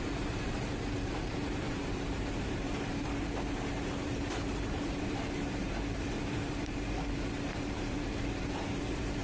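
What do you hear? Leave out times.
Ship's machinery running steadily: a constant hum with one steady low tone and a few faint clicks.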